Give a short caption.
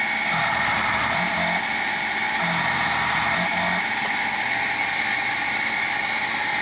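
Mini milling machine running with a steady motor whine as an end mill cuts a metal block, with an uneven rumble of cutting that comes and goes.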